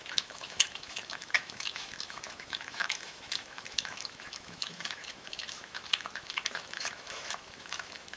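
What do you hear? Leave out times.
Rhodesian Ridgeback puppies eating cereal rings in milk from a plastic plate: a busy, irregular patter of wet chewing, smacking and lapping clicks.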